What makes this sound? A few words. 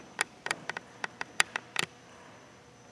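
clicks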